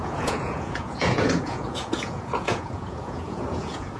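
Stampin' Seal adhesive tape runner laying adhesive on the back of a small piece of paper: a few short, faint crackling clicks, the loudest about a second in and two more a little past the middle, with paper handling.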